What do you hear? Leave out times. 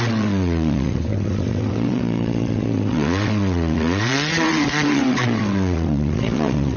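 Carbureted Kawasaki Ninja 250 four-stroke parallel twin, its engine reworked to sound like a 1000cc big bike, running at idle and being blipped on the throttle. It starts with a few slower revs.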